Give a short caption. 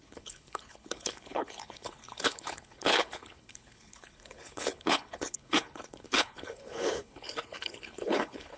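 Close-miked eating of sauce-coated noodles and sliced chili peppers.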